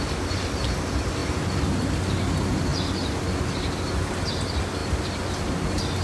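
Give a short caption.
Small birds chirping in short, high, scattered calls over a steady low hum.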